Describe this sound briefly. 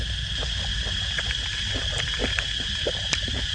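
Crickets chirring steadily in two high tones.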